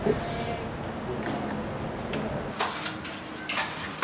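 A few scattered light clinks and knocks of bottles and cups being set down on a wooden restaurant table, over a low background murmur of the dining room.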